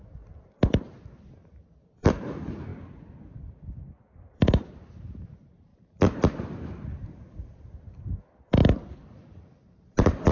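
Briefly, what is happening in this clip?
A 500-gram consumer firework cake firing its shots one after another.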